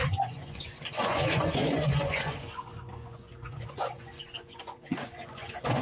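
Kitchen tap running into a stainless steel bowl in the sink while dishes are washed by hand: splashing water with small clicks of the dishes being handled.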